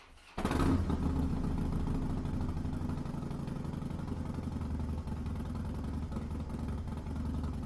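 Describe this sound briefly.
Harley-Davidson Dyna's air-cooled V-twin, breathing through Vance & Hines Straightshot slip-on mufflers fitted with quiet baffles. After a few faint clicks.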